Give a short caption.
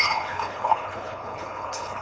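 A spoon stirring a milky drink in a tall drinking glass, clinking sharply against the glass several times, heard as playback from a TV speaker.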